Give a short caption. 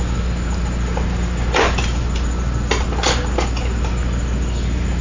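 Cardboard trading-card boxes being handled on a table: a handful of separate short taps and scrapes, over a steady low hum.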